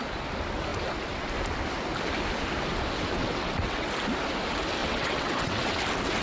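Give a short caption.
Whitewater rushing and splashing around a kayak running small river rapids, a steady hiss of moving water.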